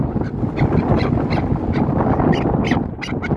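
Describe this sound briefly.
Trapped chukar partridges giving harsh, goose-like calls while one is lifted out of a wire cage trap.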